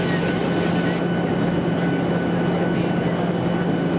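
Steady jet airliner cabin noise heard from inside the cabin: the roar of the engines and rushing air with a constant low drone. The upper hiss drops off about a second in.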